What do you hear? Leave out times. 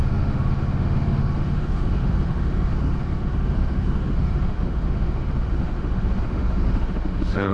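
A 2015 Harley-Davidson Street Glide Special's V-twin engine running steadily while the bike cruises along, with steady wind noise over it.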